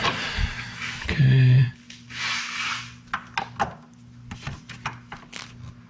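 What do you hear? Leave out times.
Hand work on a motorcycle's brake-pedal mount.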